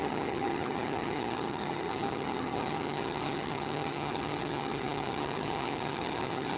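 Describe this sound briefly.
Miniature model thresher running steadily: its small motor, belts and pulleys whir at an even pitch and level.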